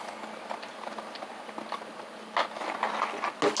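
A quiet room pause, then a single short click and, near the end, a quick cluster of small mouth clicks and lip smacks just before speech resumes.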